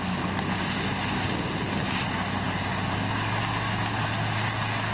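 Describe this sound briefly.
Steady diesel engine drone of a tractor hauling a sugar cane transporter.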